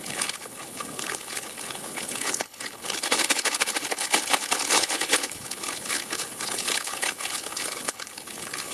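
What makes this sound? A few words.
plastic bag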